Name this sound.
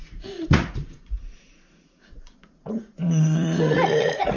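laughter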